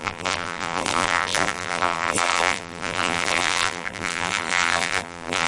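Aluminium foil crinkling in irregular rustles as gloved hands pull open a foil wrap, the loudest rustle about two and a half seconds in.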